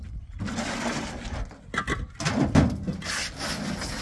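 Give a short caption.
Hollow concrete blocks being handled: irregular knocks and gritty scrapes as blocks are slid across a pickup truck bed and set down on one another.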